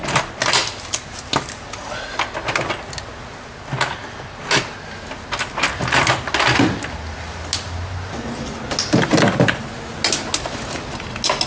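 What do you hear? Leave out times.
Scattered clusters of small clicks and clinks from hand tools and bolts while a plastic intake manifold is set in place and its bolts are started by hand.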